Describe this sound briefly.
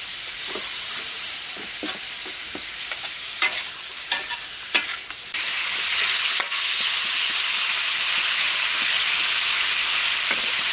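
Food frying in hot oil in a wok, sizzling loudly while a metal spatula stirs and scrapes; minced garlic is frying with fish sauce just added, and later chicken pieces.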